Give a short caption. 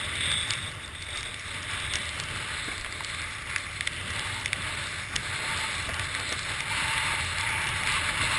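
Windsurf board planing over choppy water, heard from a boom-mounted camera: steady rush of water and spray with wind on the microphone, and scattered sharp knocks.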